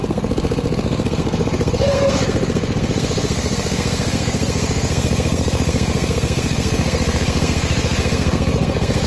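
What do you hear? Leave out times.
Large circular sawmill blade ripping a teak log lengthwise. The drive engine runs at a steady, rapid chug beneath the hiss of the cut, and the hiss swells and eases several times as the log is fed through.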